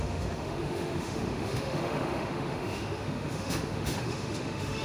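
Paper cutlery molding machine running: a steady mechanical clatter over a low hum, with sharp clicks several times in the second half.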